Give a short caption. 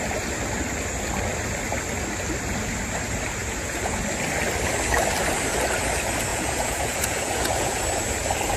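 A small river running a little high, flowing steadily past the bank with an even rushing sound.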